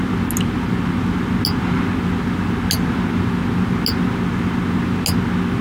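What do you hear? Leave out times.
Computer mouse clicking over near silence. There is a faint click.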